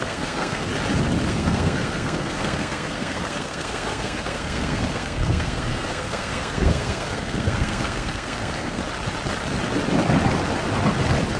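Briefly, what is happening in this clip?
Heavy rain falling steadily on a tent, with several low rolls of thunder swelling and fading.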